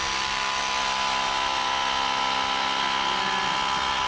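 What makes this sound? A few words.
rotary hammer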